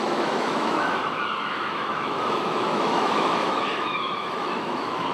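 Steady rushing noise imitating the sea for a ship's crossing, swelling slightly around the middle.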